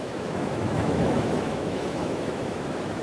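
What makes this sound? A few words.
ocean waves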